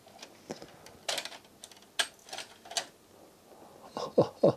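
The loading mechanism of a Sony MDS-JE520 MiniDisc deck taking in a disc, a string of mechanical clicks and clacks as the cartridge is drawn in and seated: the repaired loader now accepts the disc it used to refuse. Near the end comes a quick run of short chirps falling in pitch.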